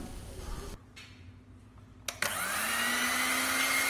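Electric hand mixer whipping cream in a glass bowl. After a silent gap, the motor starts about two and a half seconds in, rises in pitch as it spins up, then runs steadily.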